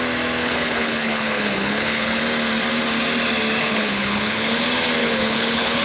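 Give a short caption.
Single-turbo diesel engine of a John Deere Pro Stock pulling tractor at full throttle pulling the sled.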